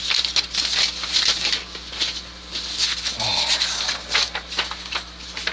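Magazine paper rustling and crinkling as loose pages and cut-out pictures are picked up and handled, in quick, irregular rustles.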